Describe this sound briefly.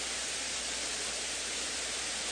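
Steady static hiss from the recording's audio line, unchanging throughout, with no voices or other sounds standing out above it.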